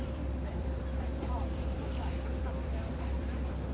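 Passenger ferry's engine running with a steady low drone and a thin steady hum above it, over an even wash of water and wind noise.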